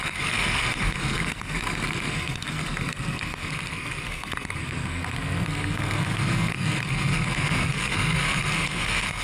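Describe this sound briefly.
Kawasaki Ninja sport bike riding in heavy rain: a steady rush of wind and tyre spray over the low hum of the engine, with frequent sharp ticks of raindrops striking the camera.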